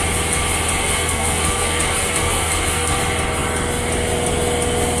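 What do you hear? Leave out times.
Mercedes-Benz Actros truck's diesel engine idling steadily, heard from inside the cab.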